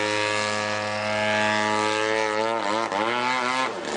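Radio-control aerobatic airplane's engine and propeller running: a steady tone at first, then the pitch wavers up and down in the last second and a half as the plane maneuvers.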